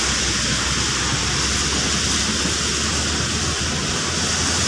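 Heavy rain falling on a moving car, heard from inside the cabin as a steady hiss over the low rumble of the engine and tyres on the wet road.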